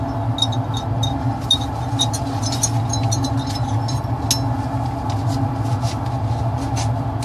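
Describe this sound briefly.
Steady hum of a fume hood's exhaust fan, with scattered light clicks and taps of a glass slide and coverslip being handled with gloved fingers.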